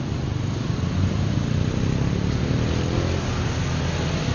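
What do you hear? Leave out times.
Road traffic: motor scooters and cars driving past, their engines growing steadily louder.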